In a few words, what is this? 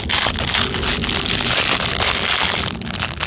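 packaging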